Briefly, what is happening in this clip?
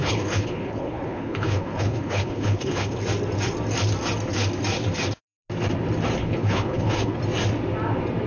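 Peeled bottle gourd being grated by hand on a metal box grater into a steel plate.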